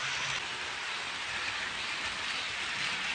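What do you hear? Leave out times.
HO scale model train rolling along sectional track: the small metal wheels on the rails and joints make a steady rushing clatter.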